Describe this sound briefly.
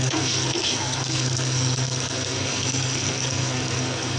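An aloo paratha frying in a little oil in a non-stick pan, sizzling steadily over a low hum.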